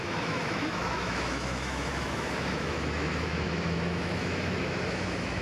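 Airbus A380-800 jet engines running at taxi power as the airliner taxis past: a steady rush of engine noise with a low drone that strengthens from about half a second in.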